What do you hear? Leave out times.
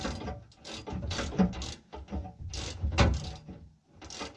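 Hand ratchet clicking in runs of short strokes as self-tapping screws are driven tight into the metal parcel tray's bracket.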